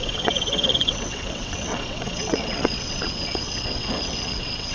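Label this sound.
crickets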